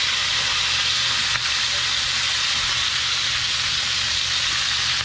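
Slices of whitetail deer heart and onion rings frying in a cast iron skillet, a steady sizzle over a low hum, with a fork turning the pieces now and then.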